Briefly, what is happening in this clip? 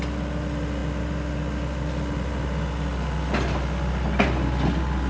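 Sany SY75C excavator's diesel engine running steadily as the machine tracks and turns on gravel.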